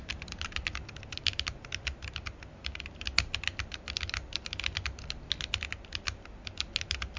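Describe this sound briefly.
Continuous fast typing on a Corne split keyboard fitted with lubed Polar Holy Panda tactile switches in an acrylic sandwich-mount case, with PBT OEM-profile keycaps: a dense, uneven stream of keystroke clacks.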